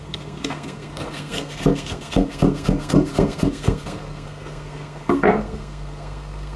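Large kitchen knife sawing through a crisp slab of baked shortbread on a wooden cutting board: a run of about eight crunching strokes, roughly four a second. About five seconds in, one knock of the knife set down on the wooden board.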